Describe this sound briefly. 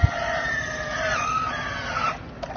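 Battery-powered handheld strapping tool working on plastic bale strap.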